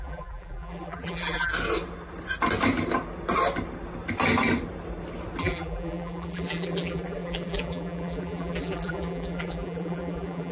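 A metal ladle scraping in a steel pot and against a glass baking dish as curry is ladled out, in a few short bursts with the loudest about four and a half seconds in, followed by a few light clinks.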